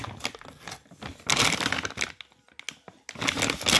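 Plastic dry dog food bag crinkling as it is gripped and turned over in the hands, in three bouts of crackling.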